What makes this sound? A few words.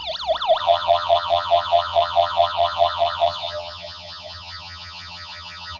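loudspeaker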